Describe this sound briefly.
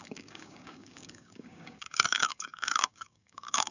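Close-miked eating of soy-sauce-marinated raw crab (ganjang gejang): wet, irregular crunching and chewing as crab legs and shell are bitten.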